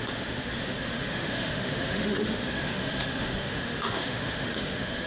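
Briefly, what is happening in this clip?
Diced meat frying in deep oil in a wok, with a steady sizzle, broken by frequent sharp clicks and scrapes of a metal ladle stirring against the wok.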